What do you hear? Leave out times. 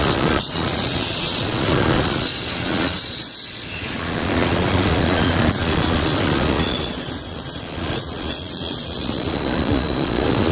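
Freight train of tank cars, covered hoppers and boxcars rolling past.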